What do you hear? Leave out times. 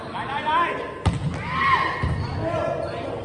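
Volleyballs being struck and bouncing on a hard court floor, with players shouting and calling.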